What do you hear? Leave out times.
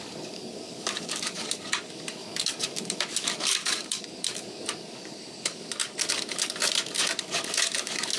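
Knife blade cutting boiled conch meat on a metal plate, making many quick, irregular clicks and taps as it strikes the plate.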